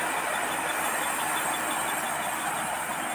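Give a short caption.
Crawler-tracked rice combine harvester at work.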